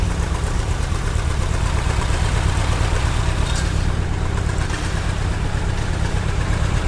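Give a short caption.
Ford Model A four-cylinder flathead engine running at a steady idle with an even, regular firing beat.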